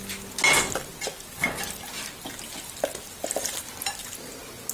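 Creamy fettuccine Alfredo being served onto a ceramic plate: one sharp clink of a utensil against the dish about half a second in, then soft wet slops and light clicks as the pasta is laid out.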